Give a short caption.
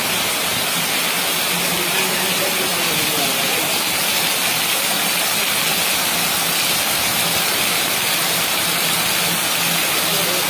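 Heavy rain falling in a steady downpour, a dense, even hiss that holds at the same loudness throughout.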